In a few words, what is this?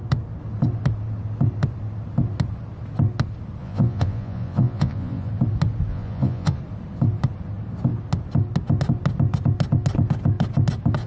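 car pedal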